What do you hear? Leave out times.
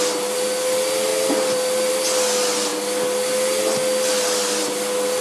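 Vacuum cleaner running steadily, its hose nozzle being drawn over a cat's fur.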